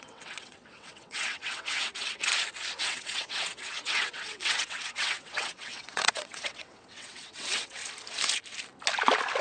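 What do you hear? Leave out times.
Fish being cleaned by scraping and rubbing it against a rough rock: rapid, rhythmic scraping strokes, in runs with pauses.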